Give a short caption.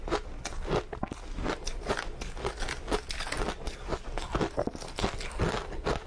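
Shaved ice coated in matcha powder crunched and chewed close to the microphone.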